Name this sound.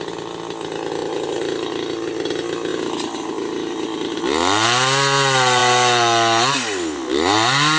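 chainsaw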